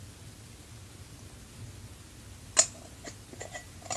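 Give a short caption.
Small stainless steel toy pots and lids clinking lightly as they are handled and set down, each clink with a short metallic ring.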